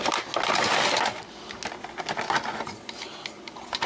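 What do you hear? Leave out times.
Vinyl figure being unboxed: cardboard box and clear plastic packaging handled.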